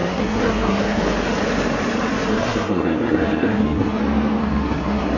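Tupolev Tu-95 bombers flying overhead, their four turboprop engines with contra-rotating propellers making a loud steady drone with low steady tones in it. The sound shifts about two and a half seconds in.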